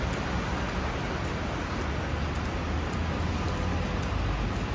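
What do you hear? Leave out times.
Steady city street noise: traffic, mostly low in pitch, with no single event standing out.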